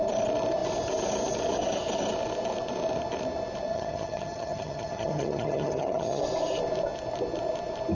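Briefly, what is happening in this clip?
Underwater sound of a scuba diver breathing through a regulator.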